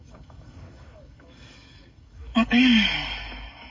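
A woman's loud, breathy sigh, voiced and falling in pitch, about two and a half seconds in, dying away over about a second.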